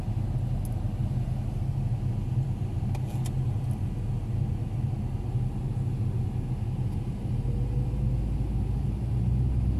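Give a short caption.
Steady road and engine rumble of a moving car, heard from inside the cabin.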